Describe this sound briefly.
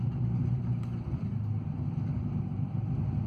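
Scania DC13 440 hp engine and driveline of a Scania K440IB double-decker coach heard from inside the passenger cabin: a steady low drone while the coach is under way, with a few brief rattles.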